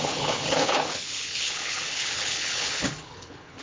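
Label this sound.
running water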